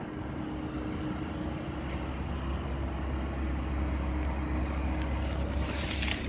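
A motor running steadily with a low hum that grows fuller about two seconds in. Brief rustling comes near the end.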